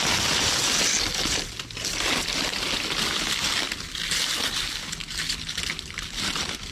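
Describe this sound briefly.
Dry salak palm fronds and leaf litter crackling and rustling as a bunch of salak (rakam) fruit is cut and pulled free from the spiny palm clump with a blade, with snapping and crunching throughout and a few short lulls.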